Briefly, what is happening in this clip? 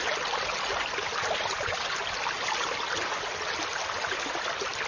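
Shallow stream flowing over stones, a steady, even trickle and splash of water.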